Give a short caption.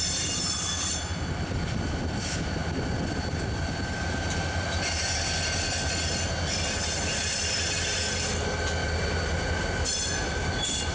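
Several six-axle diesel locomotives pulling a grain train pass close by, their engines running with a steady low rumble. Thin, steady wheel squeal rides over the rumble throughout.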